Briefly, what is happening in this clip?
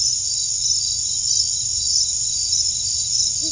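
A dense night chorus of crickets: a steady, high-pitched trilling that pulses evenly.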